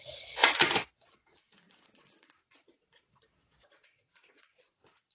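Plastic packaging and tape being handled while a mould is assembled: a brief hiss and crinkle, loudest about half a second in, then near silence from about a second and a half on.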